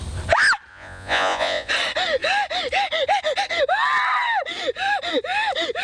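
A man's voice making a rapid run of short, strained cries, each rising and falling in pitch, about five a second, with one longer, higher cry in the middle.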